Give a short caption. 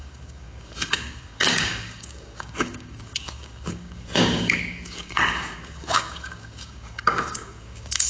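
A plastic slime jar being opened and thick green slime pulled out and squeezed by hand.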